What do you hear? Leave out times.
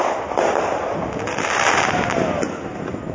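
Aerial fireworks bursting.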